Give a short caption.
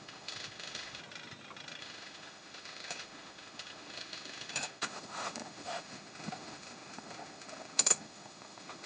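Magnetic spinning tops under glass jars and the small solar-powered DC motor driving them.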